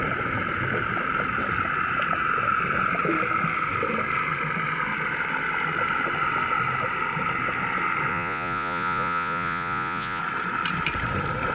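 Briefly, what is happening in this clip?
Underwater sound from a scuba diver's camera.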